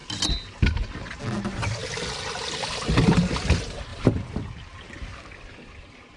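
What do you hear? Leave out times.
A lake trout being handled and put into a boat's live well.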